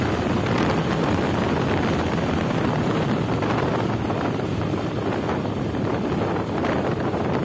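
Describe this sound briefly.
Wind buffeting the microphone on a motorcycle moving at road speed, mixed with the steady running of its engine.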